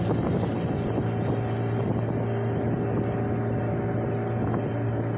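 Mercury 15 hp outboard motor running at a steady speed with the boat under way, over the rush of water and wind on the microphone. The sound breaks off abruptly near the end.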